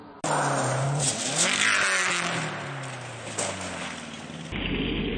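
Rally car engines: one car's engine at high revs with its pitch falling steadily over about four seconds, then, after an abrupt cut near the end, another rally car's engine running hard as it slides sideways through a dusty bend.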